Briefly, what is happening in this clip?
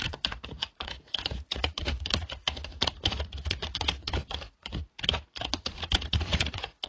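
Fast typing on a computer keyboard: a dense, irregular stream of key clicks from both hands, broken by a few brief pauses.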